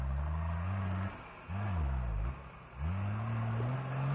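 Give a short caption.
Lifted off-road 4x4's engine revving hard under load as the wheels churn through deep mud, its pitch rising and falling several times in quick throttle bursts.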